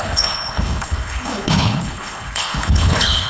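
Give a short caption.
Table tennis rally: sharp clicks of the ball off the racket and the table in quick succession. Between them come heavy thuds of lunging footwork and brief squeaks of shoes on the hall floor.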